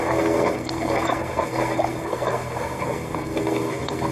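Plastic fish-lip gripper clicking twice, about a second in and near the end, over a steady low hum.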